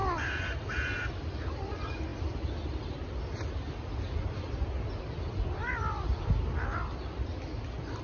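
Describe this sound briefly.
Domestic cat yowling in several short calls that slide down in pitch.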